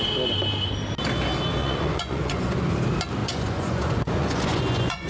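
Flat metal spatula clanking and scraping on a large iron tawa as butter-fried kulchas are lifted and flipped, with sharp clanks about once a second.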